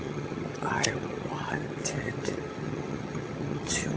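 A man's very slow whispering, each syllable drawn out, broken by a few sharp clicks, over a steady low background hum.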